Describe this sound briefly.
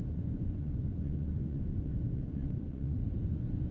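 Steady, loud cabin drone of a Boeing 737-700 in its climb after takeoff: engine and airflow rumble from a seat over the wing. A faint, thin, steady high tone runs above it.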